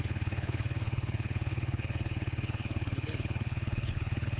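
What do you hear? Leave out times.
Small motorbike engine running steadily while under way, heard from the rider's seat, with a fast, even pulse.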